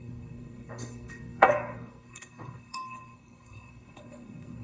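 A few light knocks and clinks of glassware, a glass measuring cup against a glass baking dish, the sharpest about one and a half seconds in, with a brief ring after some of them, over a low steady hum.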